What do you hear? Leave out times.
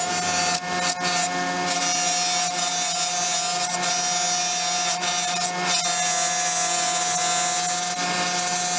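Electric bench buffer running with a steady motor whine, its cotton buffing wheel rubbing against a screwdriver's steel shank as the shank is polished. The rubbing note shifts as the shank is worked across the wheel.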